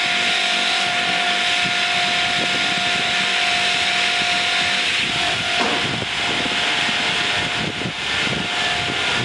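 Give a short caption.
Swing-blade sawmill's circular saw running with a steady high whine over a dense hiss as it cuts a pine log.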